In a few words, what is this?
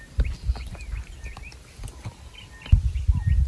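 birds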